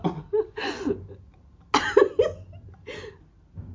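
Stifled laughter and a cough-like burst from people trying to keep quiet, coming in short bursts with quiet gaps between.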